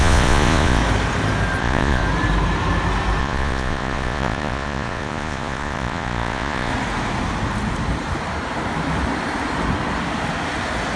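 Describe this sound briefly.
Road traffic.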